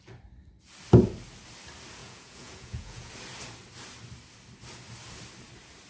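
A single sharp knock of hard parts about a second in, then a steady hiss with a few faint taps.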